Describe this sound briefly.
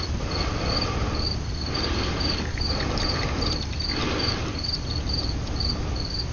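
Automatic transmission fluid trickling from a bottle down a funnel into the transmission dipstick tube.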